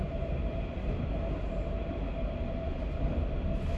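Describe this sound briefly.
Inside a Luas Citadis tram running between stops: a steady rumble of wheels on rail under a constant electric whine, with a few light clicks.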